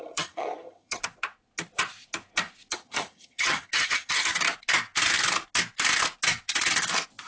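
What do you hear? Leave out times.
Small magnetic balls clicking and clattering as sheets of them are snapped together and pressed into place: single sharp clicks between bursts of rapid rattling ticks.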